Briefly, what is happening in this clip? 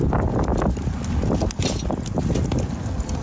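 Crackling and sharp clicks from chestnuts roasting in a metal steamer basket over a charcoal fire in a chiminea, under a heavy, steady rumble of wind on the microphone.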